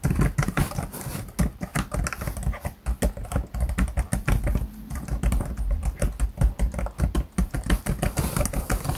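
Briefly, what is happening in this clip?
Fast typing on an ASUS laptop keyboard: a dense patter of plastic key clicks.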